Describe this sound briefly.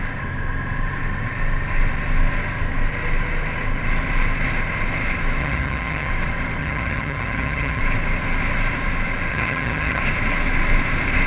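Motorcycle engine running with wind rushing over the microphone as the bike rides downhill.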